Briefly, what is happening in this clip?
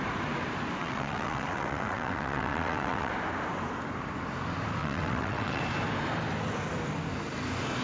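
Busy highway traffic.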